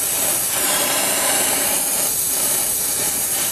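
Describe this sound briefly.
Oxy-fuel gas welding torch flame hissing steadily against a steel pipe joint; the hiss changes character a few times.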